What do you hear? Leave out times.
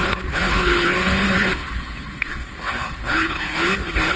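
1993 Honda CR125 two-stroke motocross engine revving hard and backing off again and again as it is ridden around the track, with the throttle closing for corners several times. Heavy wind and engine noise fill the higher range.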